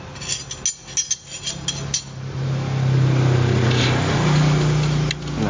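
Steel motorcycle rear sprockets clinking and knocking against each other as they are handled, a quick run of sharp clinks over the first two seconds. Then a steady engine hum of a motor vehicle running nearby, stepping up slightly in pitch about four seconds in.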